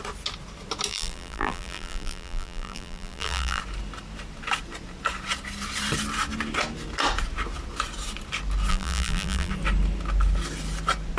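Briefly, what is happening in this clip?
Plastic case of a Parkside 20V cordless-tool battery being pried apart with a metal pick: light scraping and a run of irregular clicks and snaps as the shell's clips let go. The parts are knocked down on the work mat.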